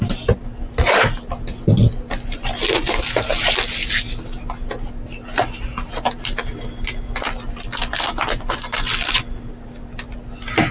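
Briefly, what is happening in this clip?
Foil trading-card pack wrapper crinkling and being torn open, in several stretches of crackling with sharp clicks and taps in between.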